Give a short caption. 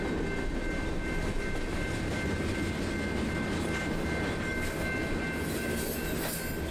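Freight train cars rolling through a grade crossing, wheels rumbling and clacking on the rails.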